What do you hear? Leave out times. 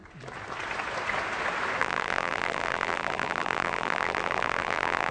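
Concert-hall audience applauding.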